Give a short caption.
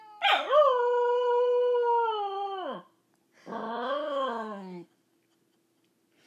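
Welsh corgi howling.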